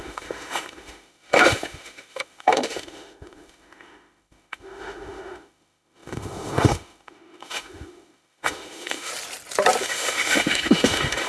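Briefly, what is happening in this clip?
Footsteps through dry brush and leaf litter.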